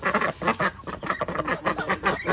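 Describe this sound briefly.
White domestic ducks quacking, a quick run of short, repeated calls.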